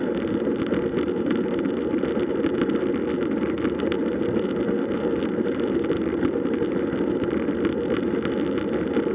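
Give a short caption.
Steady, muffled rushing of wind and road noise on the microphone while riding a road bike, with no change through the stretch.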